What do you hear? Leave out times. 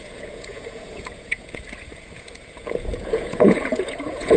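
Underwater ambience picked up with the microphone below the surface.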